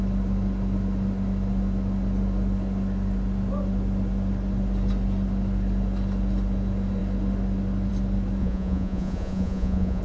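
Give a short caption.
A steady low mechanical hum with one strong droning tone, and a few faint scattered clicks.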